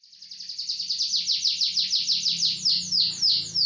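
Domestic canary singing: a fast trill of repeated downward-sweeping high notes that starts quietly and quickly grows loud, the notes slowing and lengthening toward the end.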